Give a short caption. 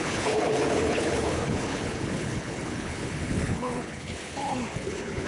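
Steady rushing water and a deep rumble around a river-rapids raft, with riders' voices and laughter breaking through at times.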